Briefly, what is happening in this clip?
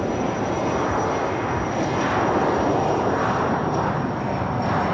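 Dassault Falcon trijet business jet on its takeoff roll at takeoff power.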